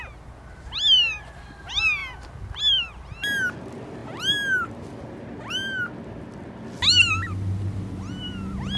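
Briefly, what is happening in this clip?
Very young kittens meowing. A few long, drawn-out meows come first.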